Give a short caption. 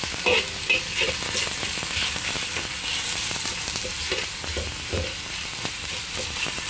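Marinated beef and garlic sizzling in a hot wok while being stir-fried, a metal spatula scraping and clacking against the wok.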